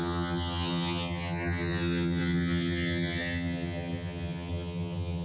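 Small boat engine running steadily with a fast, even chugging that swells a little about one and a half to two and a half seconds in. A single sharp click comes near the end.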